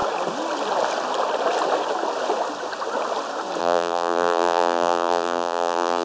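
Shallow mountain river flowing over rocks: a steady rush of running water.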